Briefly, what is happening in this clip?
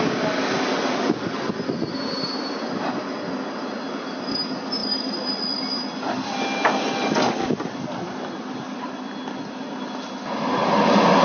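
Suburban electric trains at a station platform.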